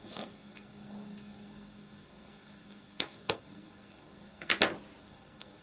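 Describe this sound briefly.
Scissors snipping a length of double-sided tear and tape off its roll: a few short, sharp snips and clicks.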